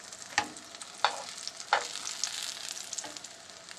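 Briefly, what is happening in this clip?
Folded potato tacos, dipped in red chile sauce, frying in oil in a nonstick skillet with a steady sizzle.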